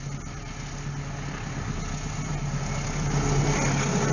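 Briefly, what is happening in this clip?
GE CC206 diesel-electric locomotive's engine running with a steady low hum, growing louder as the locomotive approaches hauling a passenger train.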